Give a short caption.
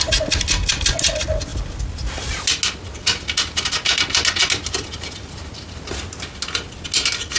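Hand tools and steel parts clicking and clattering as a motorcycle's front fork and steering head are fitted together, with long runs of quick clicks between quieter stretches.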